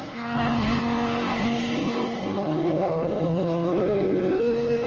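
Historic rally car accelerating past on a gravel stage and pulling away. Its engine note climbs steadily in one gear, then holds near the top, over the hiss of tyres on gravel.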